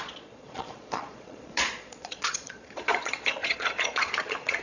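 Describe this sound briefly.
Eggs being beaten in a bowl for an egg wash: a couple of single knocks.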